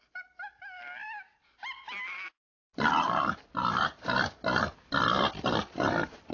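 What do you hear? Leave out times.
Monkeys chirping and squeaking in short pitched calls.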